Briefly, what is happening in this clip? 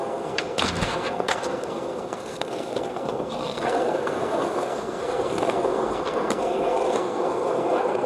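Skateboard wheels rolling over rough street asphalt.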